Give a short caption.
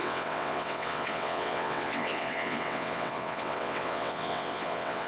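Steady high-pitched insect drone from cicadas or crickets.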